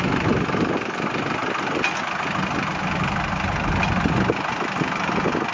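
HMT 5911 tractor's diesel engine running steadily under load as it pulls a cultivator through the soil.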